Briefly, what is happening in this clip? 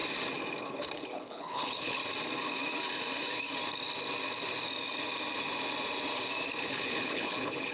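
Electric RC drift car's motor and drivetrain whining, with tyre noise as it slides around the track, heard from on board the car.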